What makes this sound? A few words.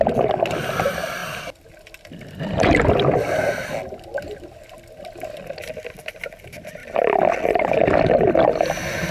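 scuba bubbles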